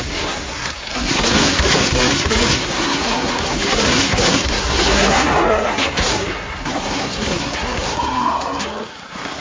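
Rapid, sustained gunfire: many overlapping shots in quick succession that cut off suddenly near the end.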